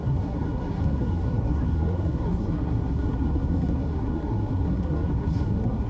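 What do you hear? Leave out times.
Detroit Diesel Series 60 diesel engine of an MCI D4000 coach, heard from on board, running loud under load with its pitch rising and falling.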